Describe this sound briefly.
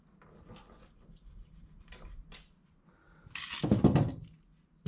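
Soft clicks and scrapes as a rubber wiper refill strip is cut with a utility knife.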